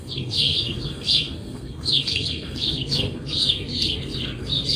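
Small birds chirping, several short high chirps a second, with a brief lull about one and a half seconds in, over low background noise.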